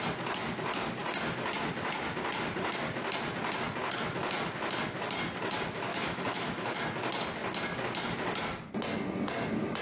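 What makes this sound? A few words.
power hammer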